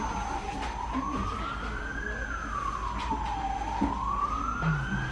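Emergency vehicle siren wailing, its pitch gliding slowly up and down in about one rise and fall every three seconds, over a low steady hum.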